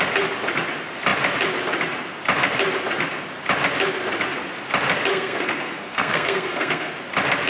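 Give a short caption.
Fully automatic flat face mask production machine running.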